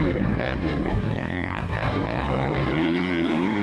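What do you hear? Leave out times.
Motocross bike engine heard from the rider's helmet camera, revving up and falling away over and over as the throttle is opened and chopped around the track, with wind rushing over the microphone.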